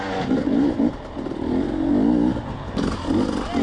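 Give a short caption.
Two-stroke KTM 250 EXC enduro motorcycle engine, revving up and down over and over as the rider works the throttle over rough off-road ground.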